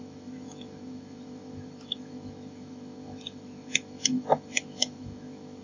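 Computer mouse clicking: a few single clicks, then a quick run of about five in the middle, over a faint steady hum.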